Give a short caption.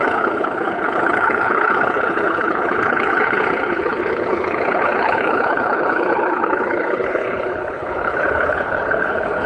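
Loksound V4 sound decoder in an O gauge Heljan Class 37 model playing a Class 37 diesel engine sound through its onboard speakers as the loco moves off pulling a rake of hopper wagons, with the wagons rolling over the track.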